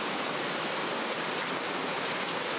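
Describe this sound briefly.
Steady rush of falling water from a waterfall, a loud, even hiss without breaks.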